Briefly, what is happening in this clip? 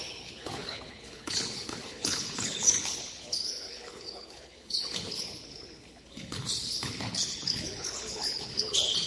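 Basketball dribbling on a hardwood gym floor during a youth game, with players and spectators calling out in the gym.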